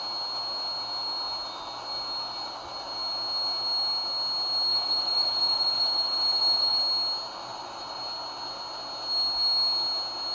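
Electric blower running steadily, pushing air through a hose into an inflatable suit: a steady rush of air with a thin high whine over it.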